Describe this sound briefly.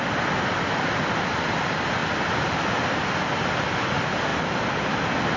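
Steady, unbroken roar of breaking lake surf and strong wind, with no distinct events.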